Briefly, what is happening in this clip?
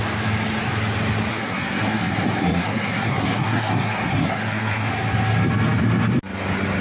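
Motorboat engine running steadily under way.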